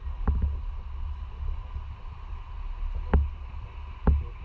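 A few short, dull knocks over a steady low rumble: two close together about half a second in, then one a little after three seconds and one a little after four.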